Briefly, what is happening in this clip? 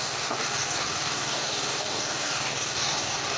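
A small engine on the fishing boat running steadily at an even speed, a constant chugging drone.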